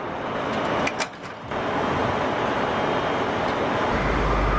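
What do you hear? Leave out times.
Military Humvee's diesel V8 running as the vehicle is driven, heard from on board, with loud steady road noise.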